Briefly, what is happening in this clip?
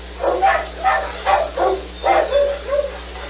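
Dogs barking in quick runs of short barks with brief pauses between the runs.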